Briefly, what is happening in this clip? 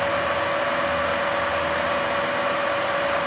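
Laser marking machine running idle with a steady fan hiss and a constant mid-pitched hum, its red guide beam on but not yet marking.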